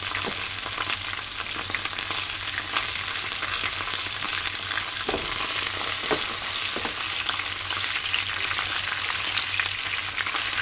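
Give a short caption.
Whole chika (Japanese surf smelt) deep-frying bare in hot oil: a steady, dense crackle and sizzle of bubbling oil.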